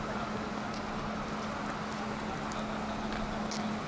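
Steady road traffic noise with a constant low hum and a few light ticks.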